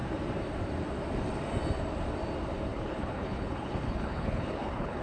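Airbus A321-200 jet airliner rolling out on the runway just after touchdown: a steady low rumble of its engines heard from afar.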